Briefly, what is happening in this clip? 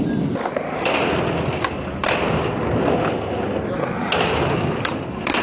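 Skateboard's urethane wheels rolling on concrete, broken by many sharp pops and clacks of the board against the ground as tricks are popped and landed, with the board scraping along a ledge during a grind.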